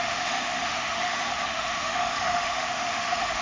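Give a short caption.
LNER A4 Pacific steam locomotive 60007 standing at the platform, its steam hissing steadily without a break.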